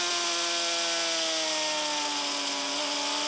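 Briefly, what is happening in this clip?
Honda CBR600RR's inline-four engine revving up and down through the gears on track, its pitch climbing steadily under acceleration and jumping suddenly at each gear change. A steady rush of wind runs underneath.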